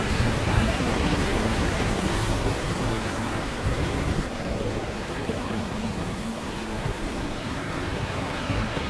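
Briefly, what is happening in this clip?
Steady rushing noise of falling water, with no clear tone.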